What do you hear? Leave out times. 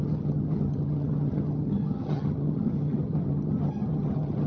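Loud, unbroken din of a Hindu temple aarti, with drums and bells beaten steadily and voices mixed in.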